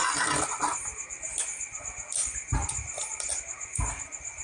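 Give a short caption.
Shell of a boiled balut duck egg being cracked and picked off by hand.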